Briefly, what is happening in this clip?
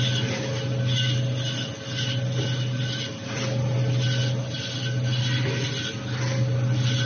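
Manual band-saw paper log cutter running steadily with a loud hum, its blade slicing kitchen towel logs into rolls.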